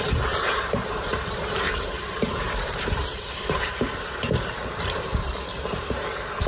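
Mutton, onion and tomato sizzling in hot oil in a stainless steel Instant Pot insert as a wooden spoon stirs them, with irregular knocks of the spoon against the pot, the sharpest about four seconds in.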